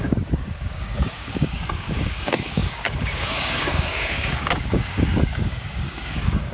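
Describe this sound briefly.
Skateboard wheels rolling over a concrete skate bowl, a continuous rough rumble that swells and fades as the skater carves, with sharp knocks scattered throughout.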